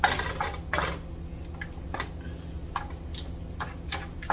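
Wooden spoon stirring a thick cream-cheese sauce in a nonstick skillet, making irregular light taps and scrapes against the pan. A steady low hum runs underneath.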